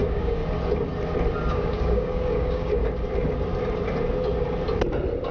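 Old tractor-drawn rock picker at work: its tine reel turns and clatters steadily as soil and stones rattle against the steel basket, with many small knocks of rock on metal. The towing tractor's engine runs steadily underneath.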